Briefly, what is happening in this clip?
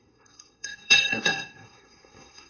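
Metal fork and knife clinking against a ceramic plate as they are set down.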